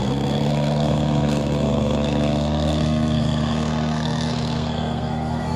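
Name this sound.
model airplane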